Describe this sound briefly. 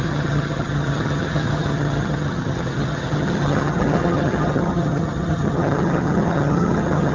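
Blade 350 QX quadcopter's four brushless motors and propellers buzzing, heard up close from a camera mounted on the craft.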